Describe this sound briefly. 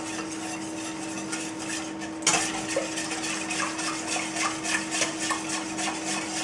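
Wire sauce whisk beating and scraping against the inside of a stainless-steel saucepan in quick, continuous strokes, dissolving powdered poultry stock base into water. A steady low hum runs underneath.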